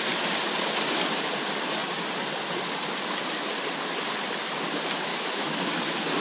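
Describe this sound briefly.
Steady rush of river water pouring over a low weir and tumbling around boulders: a continuous whitewater sound with small swells in loudness.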